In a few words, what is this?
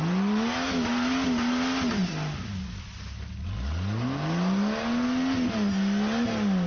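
car engine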